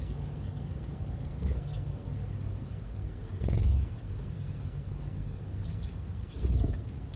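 Cassin's finches at a seed pile on a lawn: scattered faint, thin, high chirps, and twice, about three and a half seconds in and again near the end, a brief loud flutter of wingbeats as a bird takes off close by.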